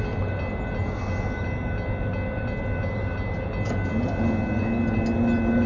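Amtrak train running: a steady low rumble that grows slightly louder, with a tone that slides up and then holds about two-thirds of the way through.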